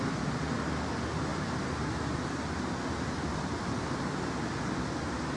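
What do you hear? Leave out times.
Steady outdoor background noise: an even hiss with a faint low hum.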